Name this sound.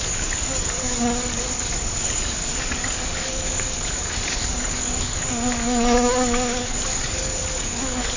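flying insect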